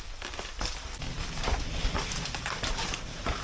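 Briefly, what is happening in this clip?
Footsteps of a person walking along a narrow rocky path.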